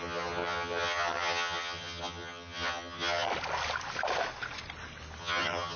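Water splashing and sloshing in a few short bursts as a dog moves through the shallows at the river's edge.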